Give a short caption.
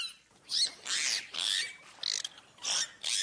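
Dolphins calling.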